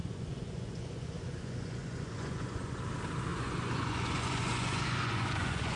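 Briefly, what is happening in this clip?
A motor vehicle's engine hums steadily.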